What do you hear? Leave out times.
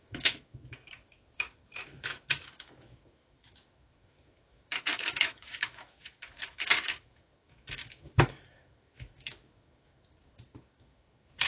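LEGO bricks and plates clicking and clattering as hands pull them apart, sort them and press them together on a plastic baseplate. Sharp single clicks come throughout, with two longer rattling stretches.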